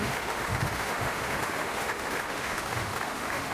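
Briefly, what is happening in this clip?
An audience applauding steadily, many hands clapping at once, starting suddenly and holding on throughout.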